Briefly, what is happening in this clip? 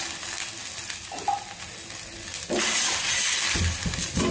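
Water poured into a stainless steel pot of onions frying in hot oil.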